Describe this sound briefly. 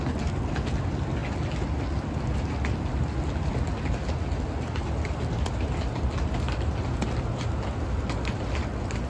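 Outdoor ambience in a light wet snowfall: a steady low rumble of wind with scattered sharp ticks of wet snow and drops landing on surfaces.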